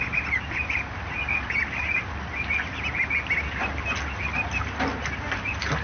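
White Layer ducklings, nearly three weeks old, peeping: a steady run of short high peeps, many close together.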